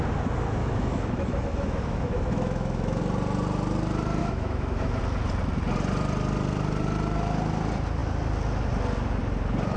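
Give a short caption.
Rental go-kart's engine heard from on board, running hard and rising in pitch again and again as the kart accelerates out of the corners.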